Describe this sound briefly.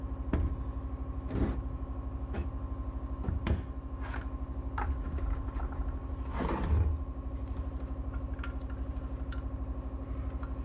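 A hand tool clicks, scrapes and knocks against the bolts and metal body of a Husqvarna 61 chainsaw as its muffler bolts are tightened.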